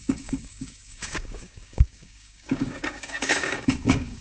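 Kitchen cutlery drawer pulled open and a fork picked out from among the metal spoons and forks: scattered clicks, a sharp knock about two seconds in, then a run of jangling metal clinks.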